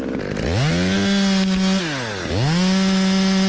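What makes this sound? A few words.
chainsaw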